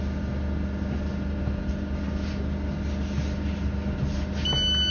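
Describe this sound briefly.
Steady low hum of an electric commuter train's on-board equipment, heard inside the carriage while it stands at the platform.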